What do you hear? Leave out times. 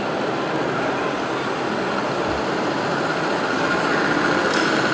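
Radio-controlled model tipper truck driving, its electric drive giving a steady high whine over the din of a busy hall.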